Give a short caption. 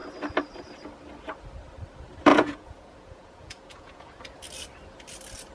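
Hand tools working on the mower's bolts: a few sharp metal knocks and clinks.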